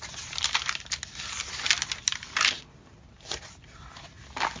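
Thin Bible pages rustling and crinkling as they are turned by hand: a quick run of page turns through the first three seconds, then a short pause and two single turns.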